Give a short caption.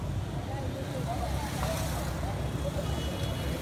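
Street sound of motorcycles riding past and people's voices, over a steady low rumble, with several short high tones scattered through it.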